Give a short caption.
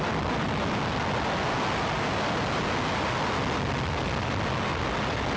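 Space Shuttle Main Engine (RS-25) hydrogen-oxygen rocket engine firing on a test stand: a steady, unbroken rushing noise at an even level.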